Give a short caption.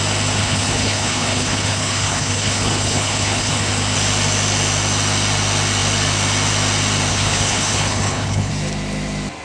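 Hot air rework station blowing steadily, a hiss with a low hum, while a surface-mount MOSFET is heated for removal and fitting on a laptop motherboard.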